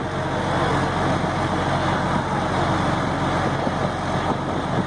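A large vehicle engine idling steadily, a low even hum with street noise around it.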